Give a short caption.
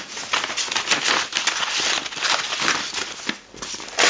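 Paper junk mail being torn and crumpled by hand.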